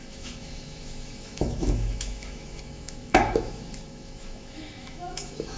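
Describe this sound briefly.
Thick spice paste being emptied from a mixer-grinder jar into a ceramic bowl, the jar and a spoon scraping and tapping against the bowl: irregular clicks and knocks.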